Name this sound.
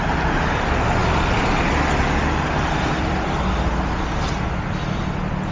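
car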